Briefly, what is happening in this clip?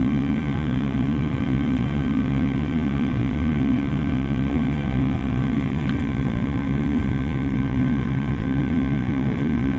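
Passenger railcar standing with its machinery running: a steady low hum with a faint thin whine above it, and a light click or two.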